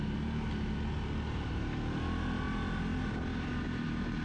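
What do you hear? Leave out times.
CFMOTO CForce ATV engine running under way on a dirt trail, its note rising and falling gently with the throttle.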